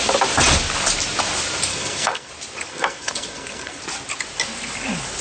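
Rain falling steadily, with a few sharp clicks of a metal spoon and chopsticks against dishes as someone eats. The rain hiss drops away abruptly about one and a half seconds in, leaving quieter clicks.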